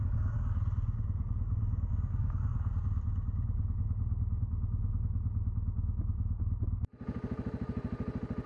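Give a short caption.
Adventure motorcycle engine running steadily as the bike rides a rough dirt track, heard from the bike's own onboard camera.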